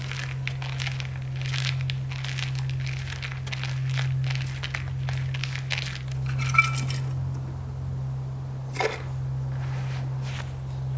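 Footsteps of several people walking together, crunching on a path in an irregular patter, over a steady low hum.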